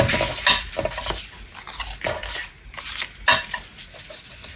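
Card and torn paper being handled and slid about on a cutting mat: light rustling, with two sharp taps, one under a second in and one about three and a half seconds in.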